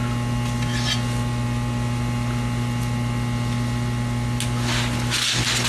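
Steady low electrical hum, with a faint tick about half a second in and a short rustling clatter near the end.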